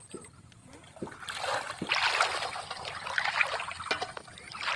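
Shallow water sloshing and trickling as someone wades and works their hands through it, starting about one and a half seconds in.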